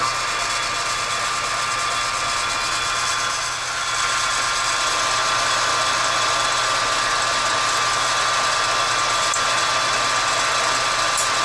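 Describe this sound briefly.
Metal lathe running under power, its four-jaw chuck spinning while the tool turns a shaft down toward a 0.75-inch diameter. The sound is a steady hum with a constant whining tone.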